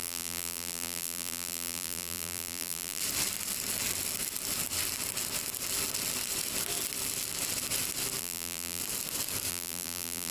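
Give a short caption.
Electric arc welding.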